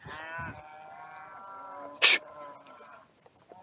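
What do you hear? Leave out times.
A cow mooing.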